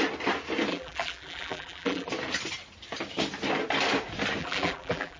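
Rummaging through a plastic storage tote: empty metal cookie tins and decorations knocking and clattering against each other and the bin in irregular clicks and clunks.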